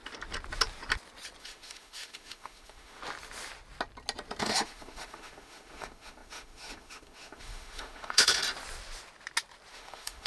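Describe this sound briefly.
Camping gear being handled during setup.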